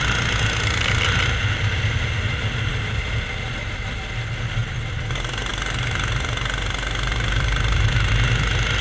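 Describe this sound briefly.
Go-kart's Subaru EX17 single-cylinder four-stroke engine running while the kart drives, heard from on board.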